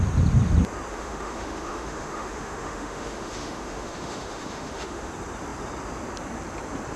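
A low rumble that cuts off abruptly about half a second in, then quiet rural outdoor ambience with a few faint bird chirps.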